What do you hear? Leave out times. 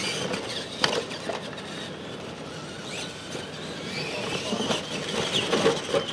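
Electric radio-controlled monster trucks racing on a dirt track: high motor whine rising and falling with the throttle, tyres on dirt, and scattered knocks from landings off the ramps.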